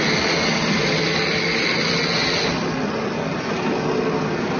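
Märklin H0 model trains running on the layout: a steady whine and rolling hiss from their motors and wheels on the track. The higher part of the whine cuts off about three seconds in, leaving a lower steady hum.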